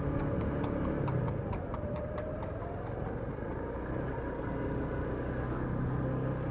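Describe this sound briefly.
KSR Moto GRS 125 motorcycle engine running steadily at low road speed, heard muffled through a helmet microphone as a low hum with a few faint ticks.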